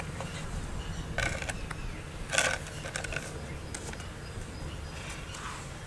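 A few short rustles, about one and a half and two and a half seconds in, as sheets of folded lined notebook paper are handled and set into a plastic pot, over a low steady hum.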